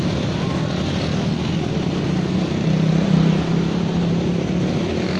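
Motorcycle and scooter engines running as a stream of bikes rolls slowly past in traffic: a continuous mixed engine drone that swells a little about two and a half seconds in.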